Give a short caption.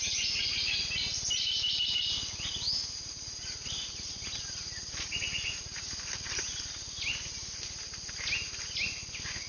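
Natural ambience with no speech: insects keep up a steady high hum while birds chirp in short calls throughout.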